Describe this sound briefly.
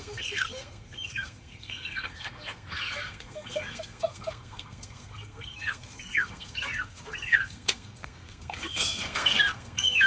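Two-month-old chicks peeping and clucking.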